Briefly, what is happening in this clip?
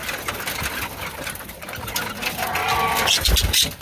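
Budgerigar flock feeding on fresh grass in a foil pan: scratchy rustling and pecking.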